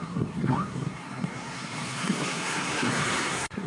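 Roadside outdoor noise: traffic on the road alongside and wind buffeting the microphone in irregular low thumps.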